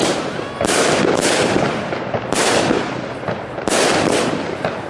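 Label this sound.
firework battery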